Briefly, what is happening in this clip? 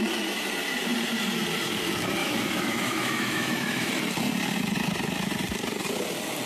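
Hardell cordless mini chainsaw's electric motor running as its chain cuts through old dry wooden boards, its pitch drifting down and back up as it cuts.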